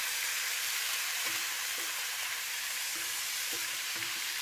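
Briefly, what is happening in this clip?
Sliced bamboo shoots sizzling steadily in hot oil in a wok, stirred with a wooden spatula that scrapes and knocks lightly against the pan.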